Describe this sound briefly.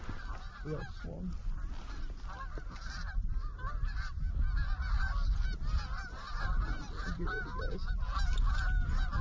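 A large flock of Canada geese honking as it flies in, many overlapping calls at once.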